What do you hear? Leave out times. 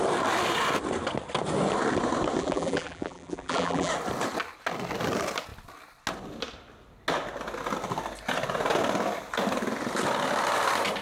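Skateboard on concrete and steel: urethane wheels rolling on pavement, trucks grinding down metal handrails, and sharp clacks of the board popping and landing. The sound comes in several cut-together stretches.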